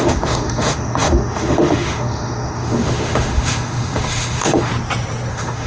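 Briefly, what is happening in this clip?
Scattered faint clicks and taps of hands working the plastic fuel cap and tank of a string trimmer.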